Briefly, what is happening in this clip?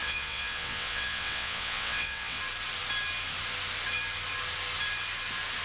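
Pere Marquette 1225, a 2-8-4 Berkshire steam locomotive, moving off slowly with its cylinder cocks open: a steady loud hiss of blowing steam.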